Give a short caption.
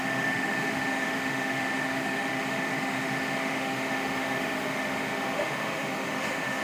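Hydraulic platform fire appliance running to power its aerial boom: a steady mechanical drone from the engine and hydraulic pump, with a constant high whine over it.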